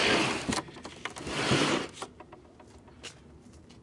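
Vintage Philco television cabinet scraping twice as it is shifted and turned on concrete, each scrape lasting under a second, followed by a few light knocks.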